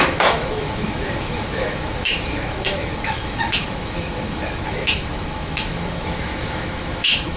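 A squeaky fish toy squeaking in short, sharp bursts as a dog bites down on it, about seven times at irregular intervals: two in quick succession at the start, the loudest near the end.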